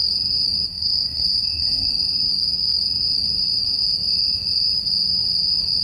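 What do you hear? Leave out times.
Crickets chirping in a steady, unbroken high trill, a night-time ambience.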